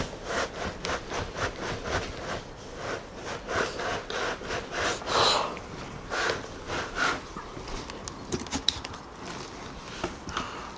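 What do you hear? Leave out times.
Cardboard shipping box being worked up and off a foam-packed 3D printer.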